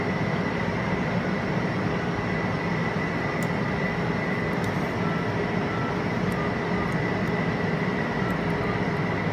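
Steady fan-like mechanical hum with a faint high-pitched whine, and a few faint ticks.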